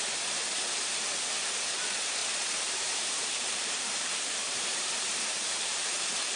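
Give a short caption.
Small waterfall pouring over a rock face and splashing into a pond: a steady, unbroken rushing splash.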